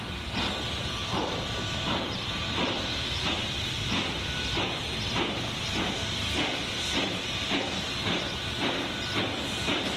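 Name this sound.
steam locomotive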